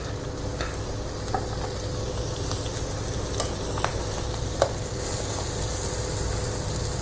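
Mushrooms and freshly added, coarsely chopped shallots, garlic and chilies sizzling in oil in a wok while a metal ladle stirs them, with a few sharp clicks and scrapes of the ladle against the wok.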